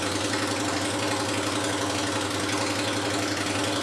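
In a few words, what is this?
motorcycle engine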